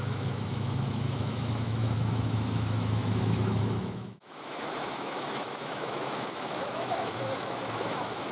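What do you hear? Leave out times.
Large bus engines running as buses pass on a hill road, a steady low drone with road noise.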